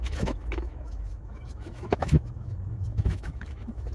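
Light handling noises: paper templates rustling and being shifted on a steel diamond saw blade and a marker pen handled on a board, a few soft clicks and rustles, the loudest cluster a little over two seconds in, over a low steady rumble.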